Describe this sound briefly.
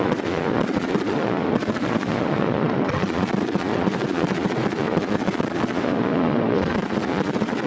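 Aerial fireworks display.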